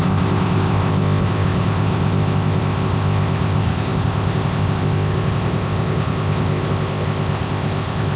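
Fire engine's engine running steadily with a deep hum, driving its pump to feed the deck gun, over a steady rushing hiss of the water stream.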